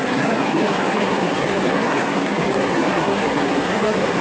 Gurgling rapids in a moderate size river